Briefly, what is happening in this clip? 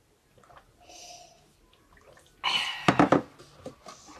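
A person shifting and getting up from a low table.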